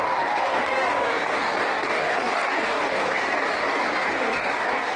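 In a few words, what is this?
applause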